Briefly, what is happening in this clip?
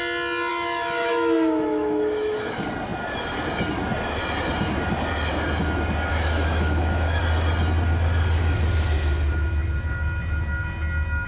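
Metro-North Hudson Line commuter trains. First a train rolls past with its wheels rumbling and clattering on the rails.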